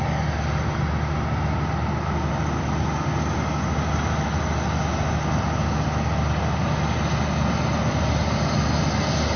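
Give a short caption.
Combine harvesters running while cutting rapeseed: a steady low engine drone.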